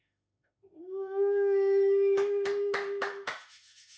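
A man's long, steady high-pitched vocal cry as he laughs, held for about two and a half seconds, with about five sharp hand claps in quick succession near its end.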